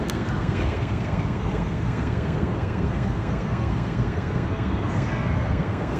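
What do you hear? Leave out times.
Steady low rumble of an MRT station concourse, with a thin high whine over it and faint voices in the background.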